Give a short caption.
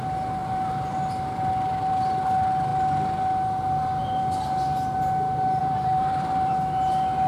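Railway level-crossing warning alarm sounding one steady, unbroken high tone over the rumble of a passing train.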